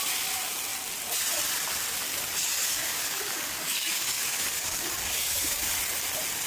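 Rava appe batter sizzling in hot oil in the cavities of an appe (paniyaram) pan. The sizzle surges four times as each new spoonful of batter drops in, then goes on steadily.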